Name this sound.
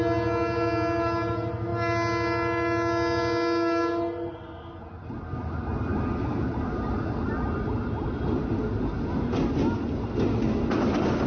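train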